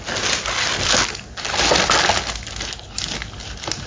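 Crumpled paper packing being squashed and handled, crackling loudest about two seconds in. Lighter rustling of a clear plastic bag follows near the end.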